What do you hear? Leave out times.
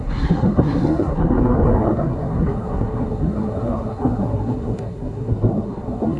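Thunder.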